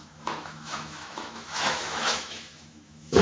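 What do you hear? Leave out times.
Cardboard candle box being opened and the candle taken out: a run of rustling and scraping of cardboard and packing.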